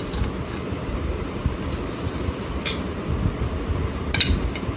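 Knife clinking against a ceramic plate as a chocolate cake is cut and a slice lifted out: two sharp clinks, about three seconds in and again about four and a half seconds in, over a steady low rumble.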